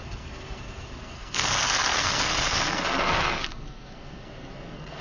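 A car tyre rolls over blocks of dry instant ramen noodles and crushes them with a dense crackling crunch. The crunch starts about one and a half seconds in and stops abruptly about two seconds later, over a low rumble from the car.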